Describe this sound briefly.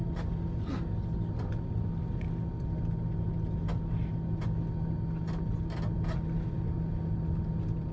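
Cabin noise of an Airbus A340-300 taxiing, its CFM56 engines at idle.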